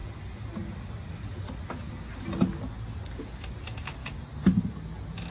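Handling noise as an acoustic guitar is put down and leaned against a wooden rail: a few soft knocks and clicks, the two loudest about two and four seconds in, over a low steady hum.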